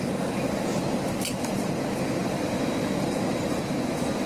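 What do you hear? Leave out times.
Steady rush of airflow and engine noise inside the cabin of an Airbus A321 airliner on final approach, with a faint high steady whine and a few faint clicks.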